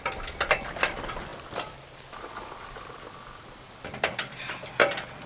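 Scattered clicks and metallic clanks of a pit bike being rolled down an aluminium loading ramp from a pickup bed, with a quieter stretch in the middle and a few sharper knocks near the end.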